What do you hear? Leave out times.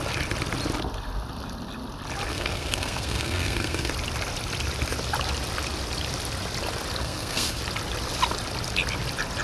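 A small flock of pond ducks, call ducks, mallards and a mandarin among them, quacking now and then, with water splashing around them as they dabble.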